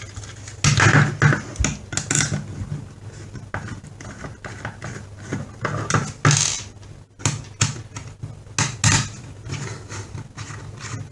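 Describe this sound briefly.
Irregular clicks, knocks and scrapes of a hard plastic bird-shaped smoke alarm being worked with a screwdriver and handled on a wooden tabletop.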